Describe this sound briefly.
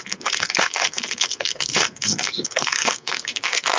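Foil trading-card pack being torn open and crinkled by hand.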